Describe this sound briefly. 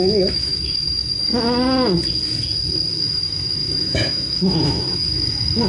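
Goats bleating: a string of short wavering bleats.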